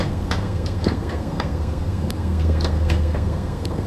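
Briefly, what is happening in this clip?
Handling noise on a phone's microphone: irregular light clicks and taps over a low steady hum.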